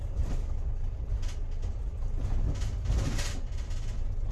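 Toyota 14B 3.7-litre mechanically injected diesel in a Toyota Coaster bus, running under way and heard from the driver's cab as a deep, steady rumble. A few brief rattles come through about one and a half and three and a half seconds in.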